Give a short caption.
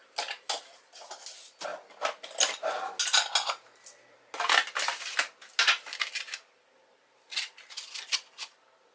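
Glass jars and plastic containers clinking and knocking as they are handled on a kitchen counter, with dried herbs tipped from one glass jar into another.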